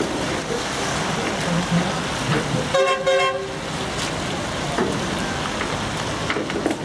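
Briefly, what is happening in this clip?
Cars moving slowly across a wet car park, with a steady background of engine and tyre noise.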